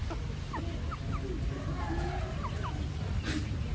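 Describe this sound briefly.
A flock of chickens feeding, giving short high chirps and a few low clucks scattered through, over a steady low background rumble.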